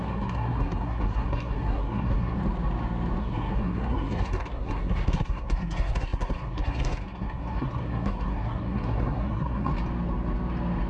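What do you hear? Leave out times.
Kubota L2501 compact tractor's three-cylinder diesel engine running steadily under load while pulling a disc harrow through the ground.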